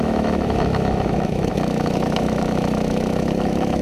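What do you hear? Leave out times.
Racing kart engine running hard and steady. Its pitch dips several times and climbs back up as the throttle is lifted and reapplied through corners.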